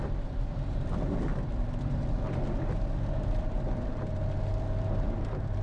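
Steady cabin noise of a car driving on wet asphalt: a low engine hum under the hiss of tyres on the wet road, with a faint steady whine.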